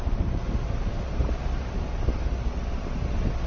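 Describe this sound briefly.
Jeep Cherokee XJ engine running steadily under load as the vehicle climbs a rutted dirt track: a low rumble with a few short thumps.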